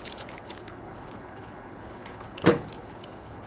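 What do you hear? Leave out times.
Foil tape being pulled from its roll and laid along the seam of a thin, shiny sheet-metal light tube, with light crinkling and rustling.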